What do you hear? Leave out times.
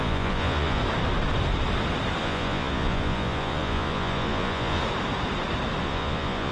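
Steady rush of ocean surf washing against the rocks below, mixed with wind.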